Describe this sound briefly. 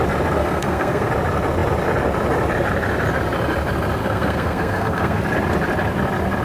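Engines idling steadily and evenly, with no revving.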